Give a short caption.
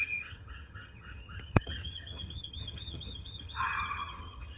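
Forest birds calling.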